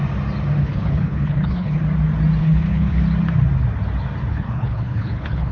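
Low hum of a road vehicle's engine from the street below, dropping in pitch about three and a half seconds in. Faint calls of many circling seagulls come through above it.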